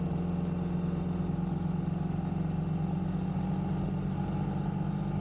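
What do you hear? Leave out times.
Motorcycle engine running at road speed, its pitch dropping and climbing again several times as the speed changes.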